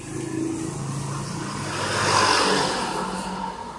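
A vehicle passing, its noise swelling to a peak about halfway through and then fading.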